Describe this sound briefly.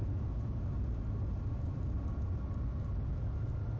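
Cabin noise inside the Shanghai Maglev train running at high speed: a loud, steady low rumble with two faint, steady higher tones above it.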